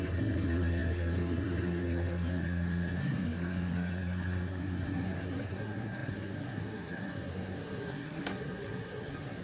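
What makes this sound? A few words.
lathe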